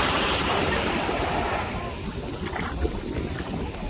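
Shallow surf washing up onto a sandy beach, louder in the first second and then easing off, with wind rumbling on the microphone.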